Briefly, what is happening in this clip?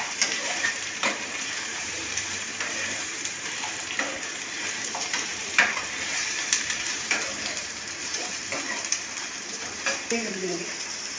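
Chopped beetroot and tomato frying in ghee in a saucepan, with a steady sizzle.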